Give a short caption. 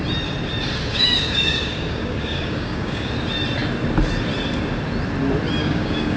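Many short, high-pitched animal chirps and squeaks, one after another, over a steady outdoor background hiss.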